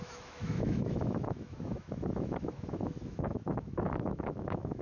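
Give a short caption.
Gusty wind buffeting the microphone.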